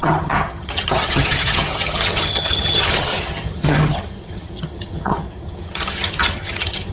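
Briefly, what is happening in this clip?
Kitchen handling sounds: cutlery and dishes clinking with scattered knocks.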